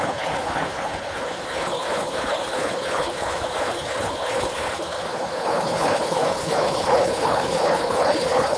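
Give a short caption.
A 5-inch-gauge live-steam model of an Andrew Barclay 0-4-0WT well-tank locomotive running on rollers, with fast, even exhaust beats, steam hiss and the clatter of the motion.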